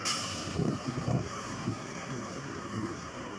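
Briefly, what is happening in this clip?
Diesel engines of a Hyundai crawler excavator and yellow dump trucks running steadily, with the excavator working and occasional low thuds.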